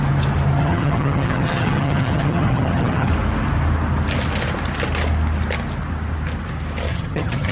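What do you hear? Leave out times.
Potting soil and plastic seed pots being handled.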